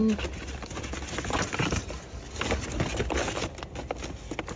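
Rustling and light clicks and knocks of thrifted items and bags being handled and unpacked, in scattered short bursts.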